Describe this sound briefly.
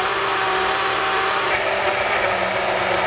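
Kitchen knife cutting peeled fruit on a wooden cutting board: a run of sharp, irregular knocks of the blade hitting the board.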